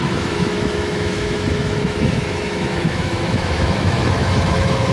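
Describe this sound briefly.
Single-cylinder diesel engine of a Kubota RT120 two-wheel walking tractor running steadily with a rapid, even firing beat as it works through paddy mud.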